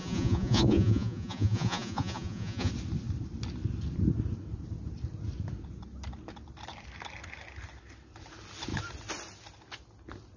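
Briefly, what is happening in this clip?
Rustling and handling noise while a fish shot with a fishing slingshot is hauled in on the reel's line, with a low rumble and scattered knocks.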